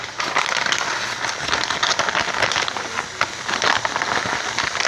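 Melted butter and milk sizzling in a small saucepan on the heat, a steady hiss full of small irregular pops, while shredded cheese is poured in from a plastic bag.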